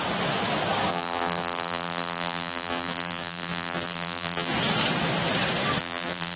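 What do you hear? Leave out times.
Insects droning steadily outdoors, a continuous high-pitched whine over a low background hiss.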